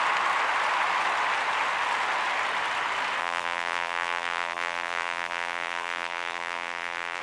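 Crowd applause, a dense steady clapping that slowly fades out.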